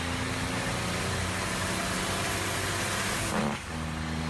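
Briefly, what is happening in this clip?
Straight-piped Cummins diesel truck engine running under load, heard from inside the cab.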